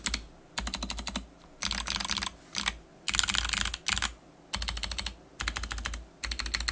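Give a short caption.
Typing test on a KPRepublic EEPW84 mechanical keyboard fitted with tape-modded Kailh BOX Pink clicky switches.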